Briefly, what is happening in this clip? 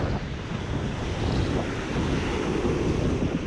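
Ocean surf breaking and washing up over the sand, with wind buffeting the microphone.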